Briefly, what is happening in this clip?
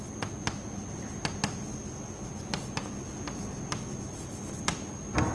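Chalk writing on a chalkboard: faint, irregular taps and scratches as the chalk strikes and drags across the board.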